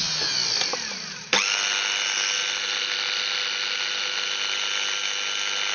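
Blender's brushed universal motor coasting down for about a second and a half, then switched on again and spinning up at once to a steady high whine. Its shorted field winding loads it like a brake.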